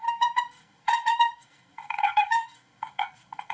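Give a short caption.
Turkey pot call with a scratched glass playing surface over a walnut tone board in an oak pot, played with a striker.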